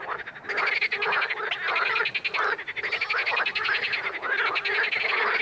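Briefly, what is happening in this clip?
Frogs croaking.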